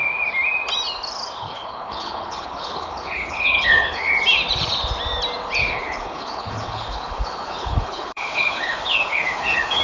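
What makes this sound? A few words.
songbird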